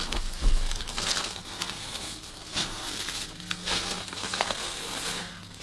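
Rustling and crinkling of packaging as a Puma shoebox is opened and its contents unwrapped, with a low thump about half a second in.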